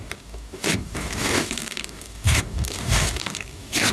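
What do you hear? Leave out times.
Thick glossy slime being stretched, folded and pressed by hand, making sticky crackles and irregular pops.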